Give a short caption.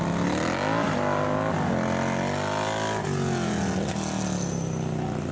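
Big twin-cylinder bagger motorcycles racing, their engines revving down and up in turn as they brake into and accelerate out of corners, with more than one bike heard at once.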